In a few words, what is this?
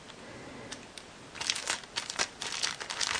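plastic bag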